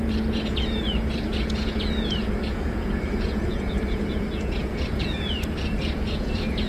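Wild birds calling: a short whistled note that falls in pitch, heard four times, among scattered quick chirps, over a steady low hum.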